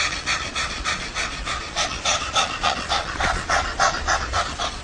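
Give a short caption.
Orange tabby cat panting with its mouth open.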